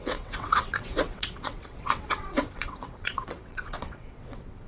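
A person chewing food close to the microphone: a steady run of short mouth clicks, several a second.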